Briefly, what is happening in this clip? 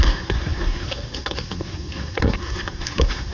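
An axe splitting dead ash firewood on a wooden chopping log.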